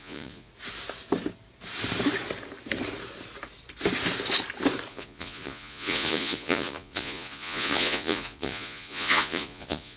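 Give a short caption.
Hands squeezing and pressing slime, giving irregular bursts of squishing, crackling and popping.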